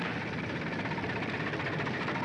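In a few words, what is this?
fire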